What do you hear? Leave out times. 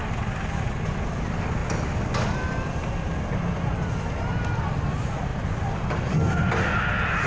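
Open-air street ambience: a steady low rumble of distant traffic and motorbikes.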